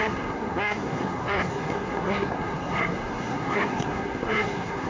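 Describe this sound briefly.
Mallards quacking.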